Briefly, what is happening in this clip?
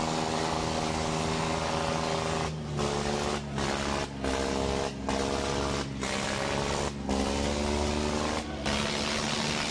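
Diesel tractor engines of an Eicher 557 and a New Holland 3630 running flat out under heavy pulling load in a tractor tug-of-war, a loud, steady drone with the front wheels lifting off the ground.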